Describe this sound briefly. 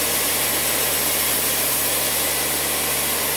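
Large sawmill band saw running and ripping a long timber beam lengthwise, a steady machine hum under continuous cutting noise that grows a little louder in stretches.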